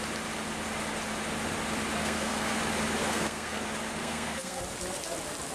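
Heavy rain falling on water and moored wooden boats. Under it runs a steady low hum that stops a little after the middle.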